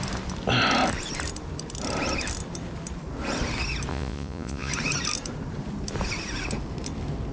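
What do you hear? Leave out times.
Fishing reel being wound.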